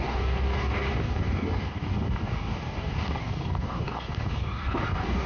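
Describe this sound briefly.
Steady outdoor street noise.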